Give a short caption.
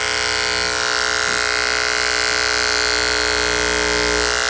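Electric hair clipper (UltraEdge) running steadily with a continuous buzz as it shaves fur down to the skin.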